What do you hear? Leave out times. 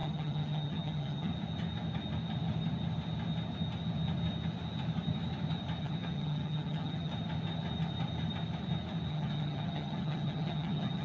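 An 8060 combine harvester working through standing rice: a steady heavy engine drone with a constant high whine over it, getting slightly louder as the machine comes closer.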